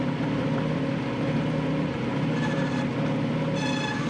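Craftsman/Atlas metal lathe running, its motor and drive giving a steady hum while the tool takes a cut on a 1018 steel bar. A short, thin high-pitched ring sounds about two and a half seconds in, and a brief, stronger ringing tone just before the end.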